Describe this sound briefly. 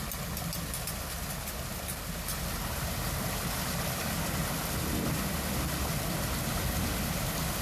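Water wall fountain running: sheets of water pouring from several spillway blades into a tiled pool, a steady splashing rush over a low hum.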